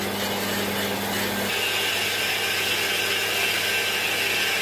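Electric horizontal metal-cutting bandsaw running with its blade cutting through steel angle iron: a steady motor hum under the hiss of the blade in the cut, which turns brighter and higher about two seconds in.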